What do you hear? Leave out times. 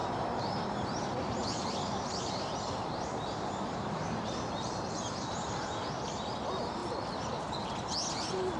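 Many small birds chirping, their short high calls overlapping throughout, over a steady low background noise.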